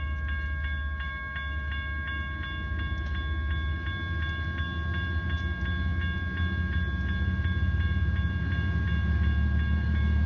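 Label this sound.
freight train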